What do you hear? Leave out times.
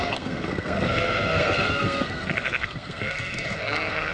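A herd of goats bleating, many calls overlapping, with a patter of hooves as the herd trots across packed earth.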